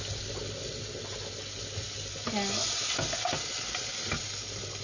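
Butter sizzling in a hot saucepan as a wooden spatula stirs it, with a few sharp taps of the spatula against the pan in the middle.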